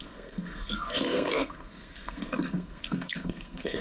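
Wet eating sounds from a meal of maize dhido and chicken curry: a short wet burst about a second in, then soft chewing and lip-smacking clicks.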